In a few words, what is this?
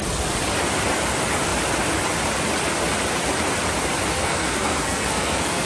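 stream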